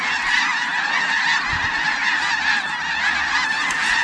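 A huge flock of snow geese calling: a dense, unbroken chorus of many overlapping high-pitched honks.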